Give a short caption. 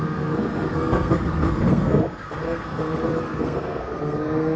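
Arctic Cat Alpha snowmobile's two-stroke engine running, its pitch rising and falling as the throttle is worked.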